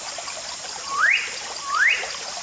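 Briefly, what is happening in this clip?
Water from a small pump's tube trickling and pouring onto a toy backhoe loader. Over it come bird calls, quick falling whistles in twos and threes, with two rising whistles later on, and a steady high hiss underneath.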